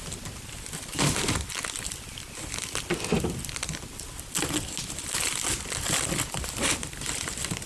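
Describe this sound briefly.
Cardboard packaging being handled and pulled apart during unboxing: crinkling and tearing, with scattered sharp knocks and clicks.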